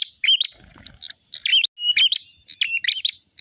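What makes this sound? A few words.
ashy tailorbird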